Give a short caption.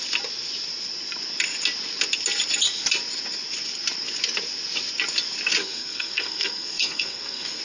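Scattered metal clinks and knocks as a car's rear lower control arm and its bolts are handled and fitted back into place under the car.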